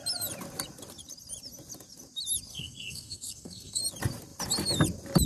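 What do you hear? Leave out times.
Common myna nestlings begging with a dense stream of short, high-pitched cheeps as an adult myna feeds them in the nest box.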